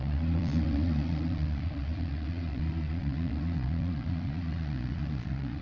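Steady low mechanical hum with a few held low tones, unchanging throughout.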